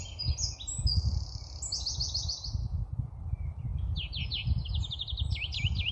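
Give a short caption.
Fledgling blue tits calling: bursts of high, fast trilled notes, typical of young birds begging to be fed.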